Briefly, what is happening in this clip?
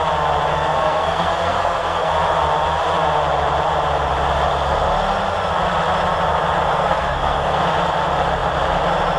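Blade 350 QX quadcopter's brushless motors and propellers whining steadily, the pitch wavering up and down as the throttle changes, picked up by its onboard camera.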